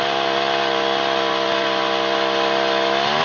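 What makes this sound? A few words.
chainsaw engine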